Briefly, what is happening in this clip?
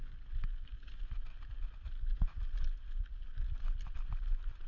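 Mountain bike descending a dirt trail, heard from a rider-mounted camera: steady wind rumble on the microphone over the hiss and rattle of tyres and bike on the dirt, with sharp knocks from bumps.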